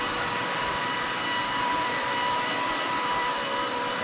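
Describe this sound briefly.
A high-speed electric motor running with a steady whine over a strong rush of air.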